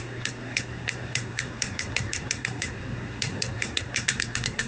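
Antsy Labs Fidget Cube clicking under the thumb: a string of sharp, uneven plastic clicks, a short pause a little past halfway, then quicker clicking near the end.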